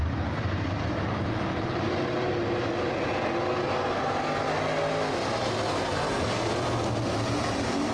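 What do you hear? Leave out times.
A pack of dirt late model race cars with GM 602 crate small-block V8 engines running together on the track, a loud continuous drone from several engines at once.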